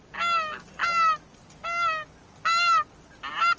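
Geese honking: five loud two-note honks, each breaking upward in pitch, coming about every three quarters of a second.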